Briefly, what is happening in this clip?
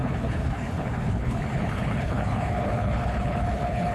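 Inside the cab of an AM General Humvee on the move: the diesel V8 and drivetrain give a loud, steady drone.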